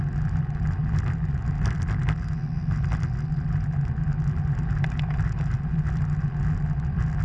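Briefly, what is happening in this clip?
Steady wind rush and road rumble on a bicycle-mounted camera while riding along a road, with occasional sharp clicks and knocks.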